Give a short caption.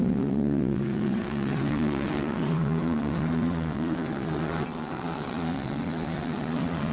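A motor vehicle's engine running steadily amid road noise.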